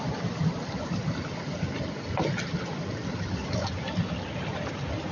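Water trickling and running through a partly clogged culvert, with splashing as beaver-dam sticks and mud are pulled out by gloved hands. One sharp knock about two seconds in.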